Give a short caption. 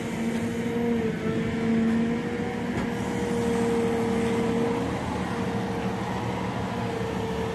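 Cat M318F wheeled excavator's diesel engine and hydraulics running steadily.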